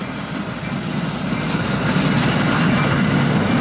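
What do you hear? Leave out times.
MBTA commuter train's horn sounding two long blasts, a short one and a long one, the grade-crossing signal.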